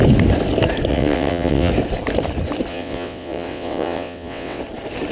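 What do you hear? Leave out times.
Mountain bike riding over a rough dirt and rock trail: tyres rolling on dirt, with the bike rattling and knocking over bumps.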